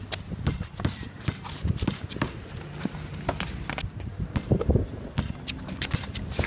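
Basketball being dribbled on an outdoor hard court, sharp irregular bounces about two a second, with players' footsteps and shoe scuffs on the surface.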